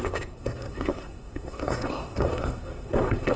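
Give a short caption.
Cardboard retail box being handled and opened.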